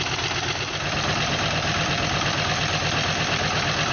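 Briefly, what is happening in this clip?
Polikarpov Po-2's five-cylinder radial engine idling on the ground, with a steady run of firing pulses.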